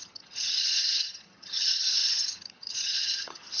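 Repeated short bursts of a scratchy, rattling hiss close to the microphone, about one a second, played as the test sound in a hearing check of a cranial nerve exam.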